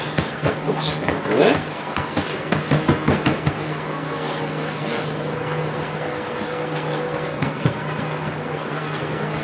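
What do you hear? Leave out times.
Hands patting and pressing soft doughnut dough on a floured countertop.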